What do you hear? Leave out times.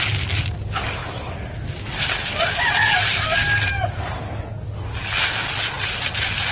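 Crumbling dusty concrete grit being rubbed and shaken through a plastic sieve basket.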